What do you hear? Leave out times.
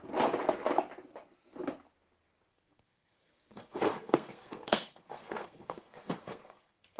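Clear plastic storage tub packed with metal fidget spinners being handled.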